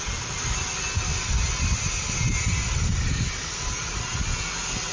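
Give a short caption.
Steady whooshing background hiss, with soft, irregular rubs and bumps from a watercolor pencil shading on paper.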